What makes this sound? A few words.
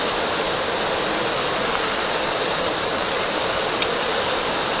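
boiling water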